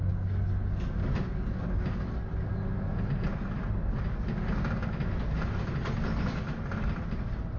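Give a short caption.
Volvo B7RLE single-decker bus under way, heard from inside the cabin at the front: the six-cylinder diesel's low drone shifts in pitch a few times as the bus changes speed. Scattered clicks and rattles come from the bodywork.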